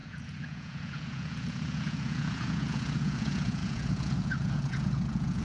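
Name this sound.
airplane engine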